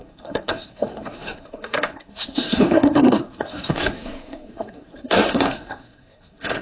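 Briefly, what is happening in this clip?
Hand-work noise from fitting a xenon lamp into a cinema projector's lamphouse: scattered small metal clicks and clinks of tools and fittings.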